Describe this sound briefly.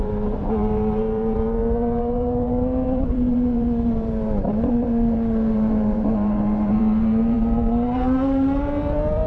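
2019 Yamaha R6 599 cc inline-four engine through an Austin Racing exhaust, heard from the rider's seat while riding. The engine note rises and falls smoothly with the throttle, with several brief sharp dips in pitch, over low wind rumble.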